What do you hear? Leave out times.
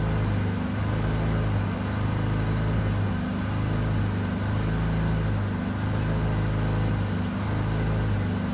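Machine running steadily.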